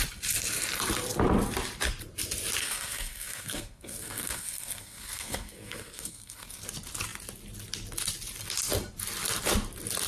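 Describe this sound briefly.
Glossy slime full of foam beads being kneaded and squeezed by hand: a dense, irregular crackling and crinkling, with a few louder snaps now and then.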